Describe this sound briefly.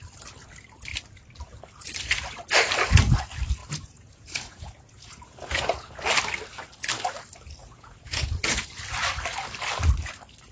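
Sea water lapping and splashing against the hull of a small wooden outrigger boat, coming in irregular bursts with a few low thumps.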